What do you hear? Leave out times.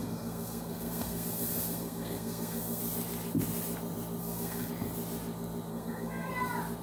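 Steam iron pressing fabric.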